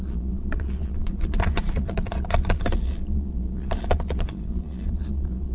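Typing on a computer keyboard: irregular clusters of keystrokes, busiest between about one and three seconds in and again around four seconds, over a low steady hum.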